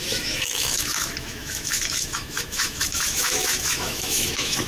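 Black salt being shaken out of a plastic sprinkler shaker into a glass of juice: a run of light, irregular ticks and rattles, starting about half a second in and stopping near the end.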